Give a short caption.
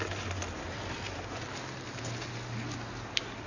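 Outdoor background noise of a standing crowd: a steady crackling hiss over a low hum, with a few sharp clicks.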